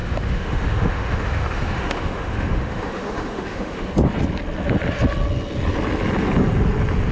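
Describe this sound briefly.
Wind rumbling on the bike-mounted camera and tyres rolling over gravel as an electric mountain bike rides down a mountain track.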